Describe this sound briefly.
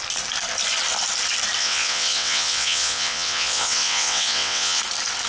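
Aval (poha) vadai deep-frying in hot oil in an aluminium kadai: a steady sizzle with many small crackles and pops.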